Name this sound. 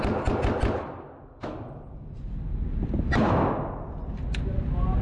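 carbine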